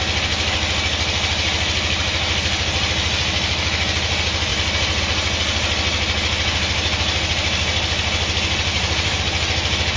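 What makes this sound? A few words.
sawmill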